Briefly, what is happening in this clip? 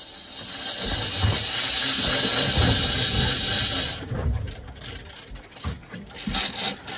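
A fishing reel paying out line to a hooked shark.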